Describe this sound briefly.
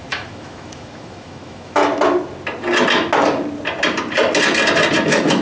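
Aluminum air-conditioning tubes being handled and fitted against a car's A/C condenser fittings.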